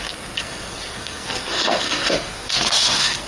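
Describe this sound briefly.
Plastic packaging crinkling and rustling as it is handled and unwrapped: a short spell.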